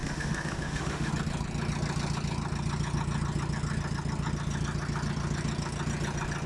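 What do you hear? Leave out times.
Fiat 352C crawler tractor's diesel engine idling steadily with an even, rapid rhythm.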